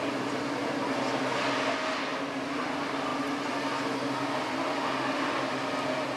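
Many Formula One cars' 2.4-litre V8 engines running together at high revs in a loud, continuous wall of engine sound, swelling briefly about one and a half seconds in.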